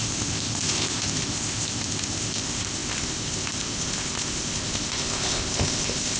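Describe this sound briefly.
Freshly baked pizza rolls sizzling faintly on a hot baking sheet, with scattered small crackles and pops over a steady low hum.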